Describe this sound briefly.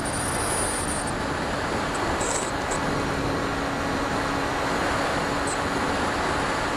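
A model airplane's motor and propeller running steadily in flight, heard from the onboard camera, with wind rushing over it. The motor's hum shifts a little in pitch a few times, and a thin high whine wavers above it.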